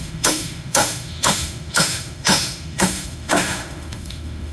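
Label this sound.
hammer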